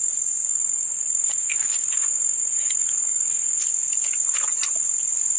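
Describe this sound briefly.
Steady high-pitched drone of insects.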